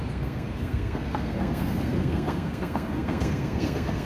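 Train running along the track: a steady low rumble with a few sharp clacks of wheels over rail joints and points, the clearest near the end.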